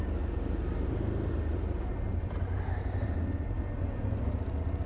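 ATV engine running steadily at low speed under way, a constant low drone with a hiss of wind and terrain noise over it.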